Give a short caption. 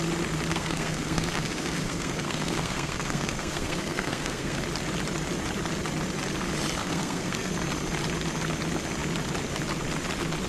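Portable camping gas stove burner running with a steady rushing roar and a low hum underneath, heating a pot for soup.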